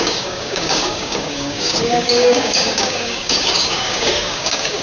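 Stir-frying pad thai noodles in a pan: a utensil scraping and clinking against the pan in irregular strokes while the food sizzles.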